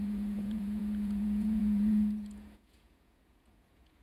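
A single steady pure tone, low in pitch, that swells slightly and then fades away about two and a half seconds in.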